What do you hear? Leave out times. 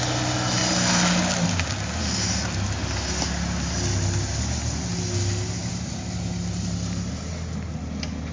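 1987 Ford Thunderbird Turbo Coupe's turbocharged 2.3-litre four-cylinder running as the car is driven at low speed, its note rising and falling with the throttle.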